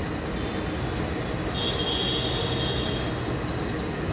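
Steady rumble of nearby trains and traffic, with a high-pitched tone sounding for over a second about two seconds in.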